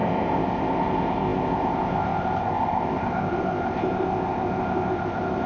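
Poreba heavy-duty gap bed lathe with a 25 HP motor running, a steady mechanical hum with a few held tones. Close to the end there is a click and the running gets louder as the carriage's rapid traverse engages.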